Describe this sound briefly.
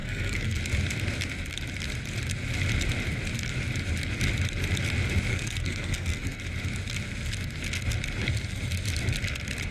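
Quad bike (ATV) riding over snowy moorland: a low engine rumble under a steady crackling rush of wind and ride noise on the microphone.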